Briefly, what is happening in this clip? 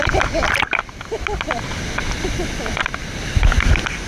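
Water splashing and lapping against a waterproof action camera held at the water's surface, with many sharp splash crackles.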